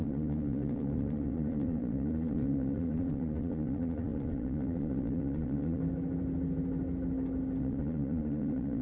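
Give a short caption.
Cabin of a ZiU-682G trolleybus on the move: a steady electric whine over a low rumble of the ride.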